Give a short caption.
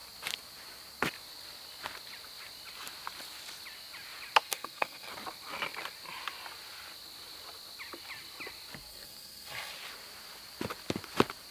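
Footsteps crunching irregularly on dry leaves and twigs on a forest floor, with a few sharper snaps and knocks, over a steady high-pitched insect buzz.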